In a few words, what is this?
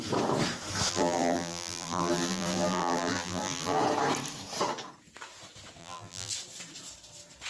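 dog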